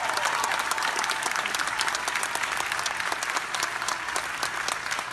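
Audience applauding: many people clapping at once, slowly dying down toward the end.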